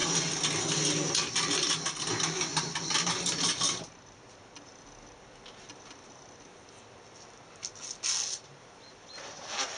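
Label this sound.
foundation mill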